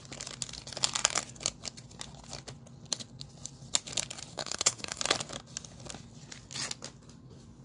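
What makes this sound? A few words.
card pack wrapper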